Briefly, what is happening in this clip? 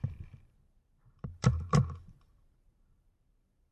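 Paintball marker firing in three short volleys of sharp pops, each with a low thud.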